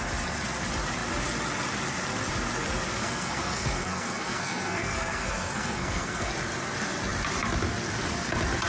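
Sliced smoked meat with honey sizzling steadily in a nonstick frying pan. Near the end a spatula stirs the pieces, scraping against the pan several times.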